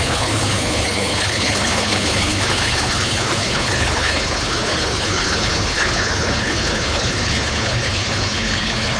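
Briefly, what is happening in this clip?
MBTA commuter rail train of bilevel passenger coaches passing, its wheels rumbling and clacking over the rails.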